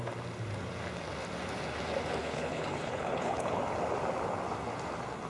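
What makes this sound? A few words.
engine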